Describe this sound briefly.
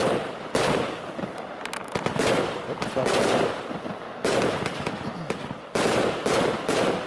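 Solaris 16-shot, 25 mm Category 2 firework cake (JW4067) firing its shots in quick succession.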